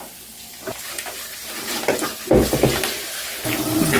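Pork pieces sizzling as they fry into torresmo (crackling) in their own rendered fat, nearly done, under the knocks and clatter of dishes being washed at a kitchen sink, the sharpest clatter about two and a half seconds in.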